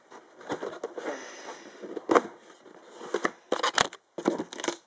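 Cardboard shipping box being worked open by hand: irregular scraping and tearing of the cardboard, with a sharp click about four seconds in.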